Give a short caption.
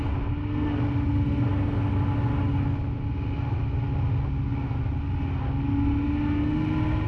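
Snowmobile engine running steadily at cruising speed, its pitch drifting only a little up and down.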